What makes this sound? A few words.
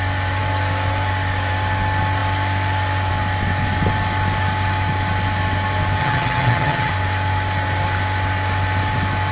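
boat engine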